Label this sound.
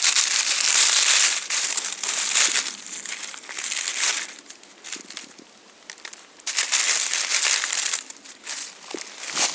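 dry leaves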